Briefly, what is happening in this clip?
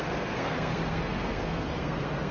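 Road traffic noise: a steady wash of passing vehicles.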